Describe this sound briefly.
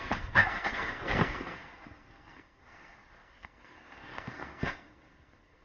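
Clothing rustling right against the microphone as a person moves about, with a few sharp knocks.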